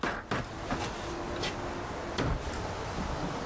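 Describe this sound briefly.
Hammer knocking on pressure-treated lumber while the door frame and panel boards are fitted together: dozens of sharp knocks in quick irregular runs, with short pauses between them.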